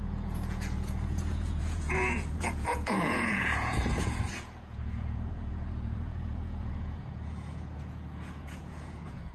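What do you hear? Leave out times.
A steady low mechanical drone.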